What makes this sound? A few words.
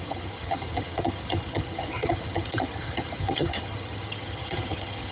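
electrical outlet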